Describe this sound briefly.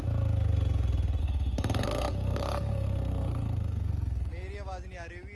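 Royal Enfield Bullet 350's single-cylinder engine running loud through a short 'mini Punjab' aftermarket silencer, the throttle blipped several times so the exhaust note swells and drops.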